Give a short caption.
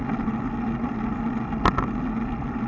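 Road bike rolling along a concrete street, heard from a bike-mounted camera.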